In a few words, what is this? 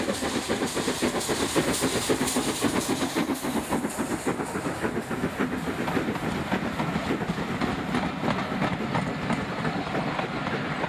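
steam locomotive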